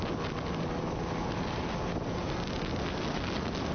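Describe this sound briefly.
Kawasaki Ninja ZX-10R inline-four engine running at a steady cruise under heavy wind rush on the microphone. The engine note drifts slowly up and down with small changes of throttle.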